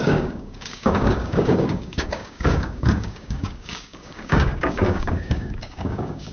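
Footsteps and scuffling over rough ground with a few thumps, irregular and uneven, dying away near the end.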